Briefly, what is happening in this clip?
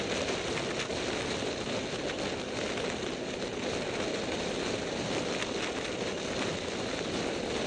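Motorcycle engine running at road speed, heard from the bike itself under heavy wind noise on the microphone.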